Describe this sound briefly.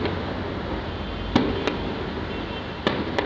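Aerial fireworks display.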